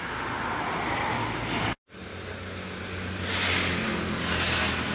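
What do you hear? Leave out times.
Road traffic.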